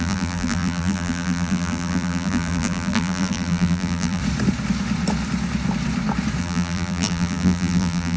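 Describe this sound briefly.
Diesel engine of a transit mixer truck running steadily, a continuous low drone that keeps the drum turning during a concrete pour, with a few light clicks over it.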